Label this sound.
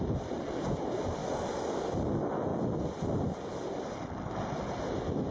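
wind noise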